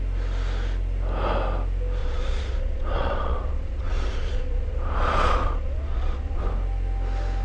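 A man's heavy, laboured breathing and gasps, about one breath a second: the pained breathing of a wounded man.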